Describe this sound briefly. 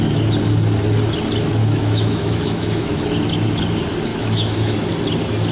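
Birds chirping, many short high chirps scattered throughout, over a steady low hum.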